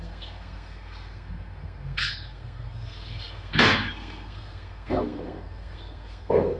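A few short, separate knocks and bumps of handling at a desk, the loudest about three and a half seconds in, over a steady low hum.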